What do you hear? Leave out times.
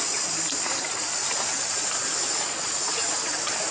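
Steady high-pitched drone of insects in the forest, with a few short clicks and small rustles.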